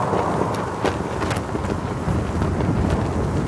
a vast Portuguese flag yanking in the strong wind. just by listening to the flapping sound one can imagine how heavy the flag is. tourist bus idling nearby. finally leaving, emptying some space for the flag to sound.